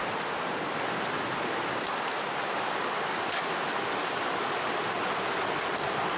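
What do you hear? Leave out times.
Shallow, rocky river rushing over stones.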